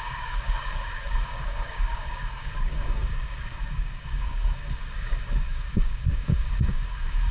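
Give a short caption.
Muffled underwater noise picked up through a waterproof camera housing while freediving: a steady low rumble.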